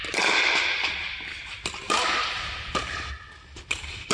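Sharp pops of pickleball paddles striking the hollow plastic ball in a doubles rally, roughly one a second, the loudest about a third of a second in. Each pop rings briefly in the big indoor court hall.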